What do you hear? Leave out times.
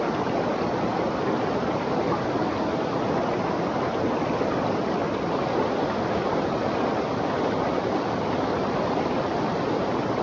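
Small mountain stream rushing over rocks, a steady water noise throughout.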